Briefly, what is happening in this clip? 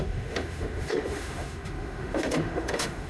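Metal knocks and rattles of a Kubota M105X tractor's hood being unlatched and swung open.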